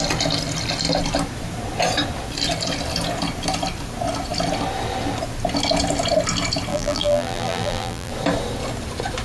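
Sparkolloid fining solution poured into a glass carboy of wine, trickling and splashing into the liquid on and off.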